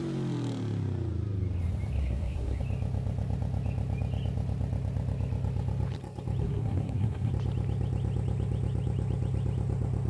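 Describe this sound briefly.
Subaru WRX STI turbocharged 2.5-litre flat-four exhausts being revved while stationary. First comes a 2008 STi with an Invidia downpipe and Magnaflow cat-back, blipped up and down several times.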